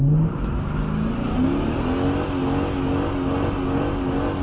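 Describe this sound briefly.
Car engine heard from inside the cabin, rising in pitch as it accelerates.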